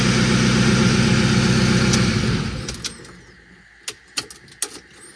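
1.9 VW TDI four-cylinder turbodiesel idling steadily, just started on the key, then shut off about two and a half seconds in and running down to a stop. A few light clicks follow.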